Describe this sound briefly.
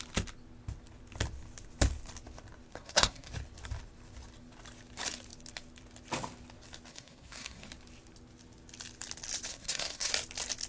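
Plastic shrink-wrap being torn off a baseball-card hobby box and the box opened, with irregular crinkles, rips and rustles of wrapper and foil packs.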